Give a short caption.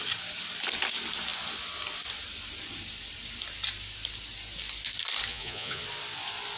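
Kinder Joy plastic toy capsules and paper wrappers being handled and opened.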